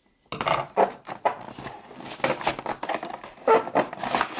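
Cardboard toy box and its plastic packaging being cut and torn open by hand: a dense run of crackles, rustles and crinkles that starts about half a second in.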